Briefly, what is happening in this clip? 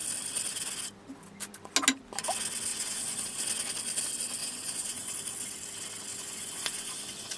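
Fine-grit sandpaper on a wooden sanding stick rubbed by hand along a hardened bearing-steel blade, a dry hissing scrape. It comes in long stretches broken by short pauses with a few light clicks.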